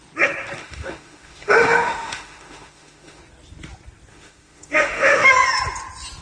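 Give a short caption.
Sled dogs barking in short bursts mixed with people's voices.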